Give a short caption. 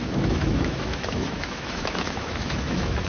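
Steady rain falling.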